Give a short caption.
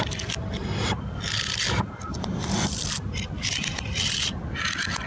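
Small die-cast toy cars being slid and set down on a stone ledge.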